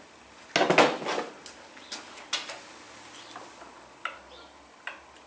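Scattered light metal clinks and clicks of hand tools and the clutch lever's pivot hardware being handled on a motorcycle handlebar, with a louder cluster about half a second in.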